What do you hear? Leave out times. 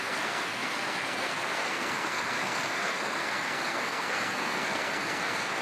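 Whitewater rapids of a rocky river rushing loudly and steadily close to the microphone.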